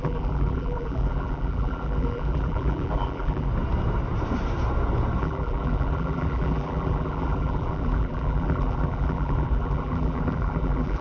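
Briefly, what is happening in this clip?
Shinano Railway SR1 series electric train under way, heard from the driver's cab: a steady low rumble of running noise with a faint steady whine over it.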